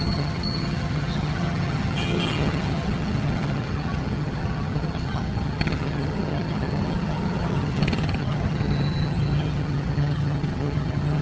Soundscapes > Urban
Traffic in Calapan city, Philippines. (Take 2) I made this recording from a balcony located in Calapan city (Oriental Mindoro, Philippines), right in front of Xentro Mall, at the end of the afternoon. One can hear quite heavy traffic with lots of vehicles (cars, motorcycles, some trucks and some jeepneys) passing by and onking at times, as well as the voices of some people coming in or going out the mall. From time to time, one can also hear men shouting to invite passengers to come in their jeepney or tricycle, as well as a bus honking (starting at #4:35), calling passengers going to Bulalacao. Recorded in August 2025 with a Zoom H5studio (built-in XY microphones). Fade in/out applied in Audacity.